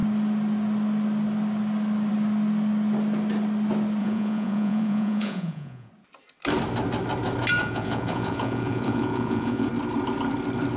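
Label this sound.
drill press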